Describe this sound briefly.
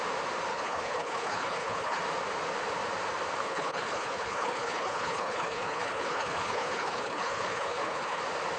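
Steady rushing hiss on an Airbus A330 flight deck at cruise: the noise of air streaming past the cockpit windscreen and nose at high speed, even and unchanging.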